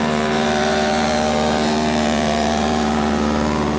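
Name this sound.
floatplane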